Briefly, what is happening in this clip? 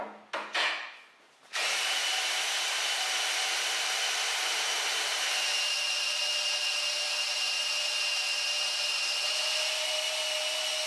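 Cordless drill running the welding table's elevation drive, which turns a reduction gear, chains, sprockets and screw shafts to raise or lower the table. It runs in three long, steady spells with short pauses between them, and a few clicks and knocks fall in the pauses.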